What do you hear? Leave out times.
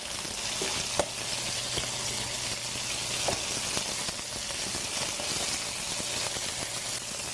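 Prawns, bacon and asparagus sizzling steadily in a hot frying pan, with a few faint clicks of metal tongs as the cooked prawn-and-bacon bites are lifted out.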